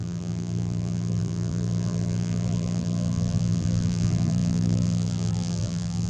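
Low engine hum of a motor vehicle in the background, growing louder to a peak about halfway through and then fading, as if passing by.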